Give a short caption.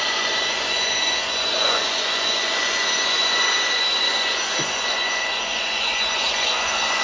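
Corded handheld electric blower running at full speed: a steady high motor whine over a rush of air.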